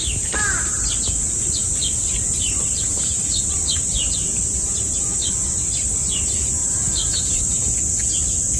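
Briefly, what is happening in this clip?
Outdoor ambience of insects buzzing steadily at a high pitch.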